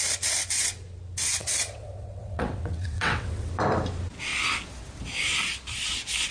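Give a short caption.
An aerosol spray can hissing in a rapid run of short bursts.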